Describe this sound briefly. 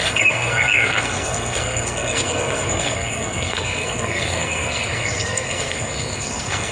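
Outdoor paddy-field ambience.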